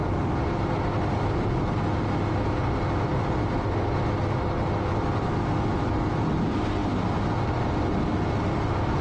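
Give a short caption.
Aerolite 103 ultralight's two-stroke engine running steadily at cruise power in flight, a constant drone with rough wind rush underneath.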